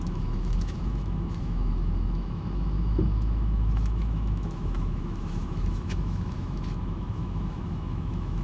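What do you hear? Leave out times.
Low, steady rumble of a car's engine and tyres heard from inside the cabin as the car rolls slowly along.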